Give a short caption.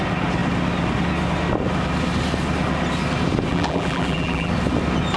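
Steady mechanical drone of a fishing trawler's engine and deck machinery, a low hum under a broad noise.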